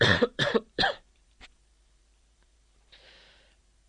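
A man coughs three times in quick succession, about half a second in, then draws a soft breath a few seconds later.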